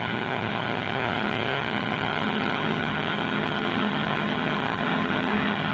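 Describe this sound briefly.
Diesel engine of a Caterpillar D6R XL bulldozer running steadily under work.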